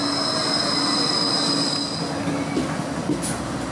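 Gold Coast G:link light rail tram, a Bombardier Flexity 2, pulling into the platform with a steady high-pitched whine over its running noise; the whine fades a little over halfway through. A sharp knock follows near the end.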